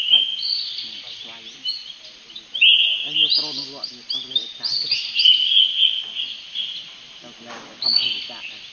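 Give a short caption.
Forest songbirds chirping and calling.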